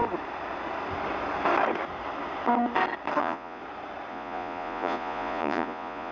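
RadioShack 20-125 AM/FM/shortwave radio used as a ghost box, sweeping continuously through stations: a steady static hiss broken about six times by brief, chopped fragments of broadcast voices.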